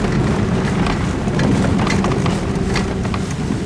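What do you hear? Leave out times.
Cabin noise of a 2007 Honda Pilot with its V6 running as it crawls along a rough dirt trail: a steady low engine and drivetrain hum. Tyres crunch over the ground, with a scatter of sharp clicks and knocks as it rolls over stones and ruts.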